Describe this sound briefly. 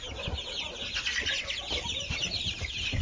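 A large flock of four-week-old chicks peeping together, many short high calls overlapping in a continuous chorus, with a few louder single calls standing out.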